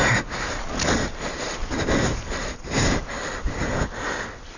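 A person breathing hard, with loud noisy breaths about once a second.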